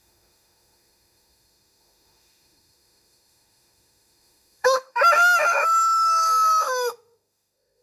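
Rooster crowing once about four and a half seconds in: a short opening note, then a long held cock-a-doodle-doo of about two seconds that cuts off sharply. Before it, a faint steady high insect buzz.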